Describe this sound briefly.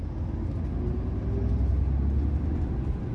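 Volvo B11RT coach heard from inside the cabin while driving: its six-cylinder diesel engine running with the engine note rising and falling in pitch a few times as it pulls through the I-Shift gearbox, over a steady road rumble.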